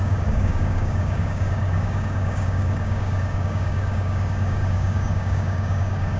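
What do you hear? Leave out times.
Volvo FH 500 truck's diesel engine running steadily with a low hum, a faint high whine rising and falling over it.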